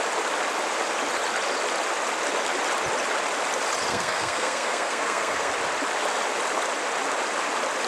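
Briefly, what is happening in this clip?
Small creek's water running steadily, an even rushing babble.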